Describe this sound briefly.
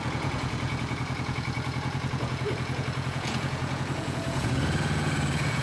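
Kawasaki Ninja 400 parallel-twin with a Sansei Racing aftermarket muffler, idling with an even, pulsing exhaust note.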